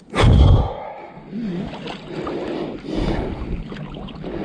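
Hooked fish splashing and thrashing at the surface close to the bank, with one loud splash about half a second in, then quieter splashing and lapping water.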